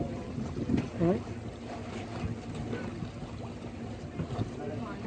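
Electric tour boat under way on a lake: the steady hum of the boat and the wash of water. Indistinct voices are heard briefly in the background.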